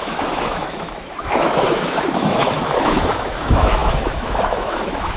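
Rushing water of a bouldery trout stream, a steady noisy flow. Wind buffets the microphone, strongest about three and a half seconds in.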